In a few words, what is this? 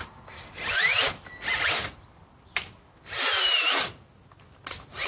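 drill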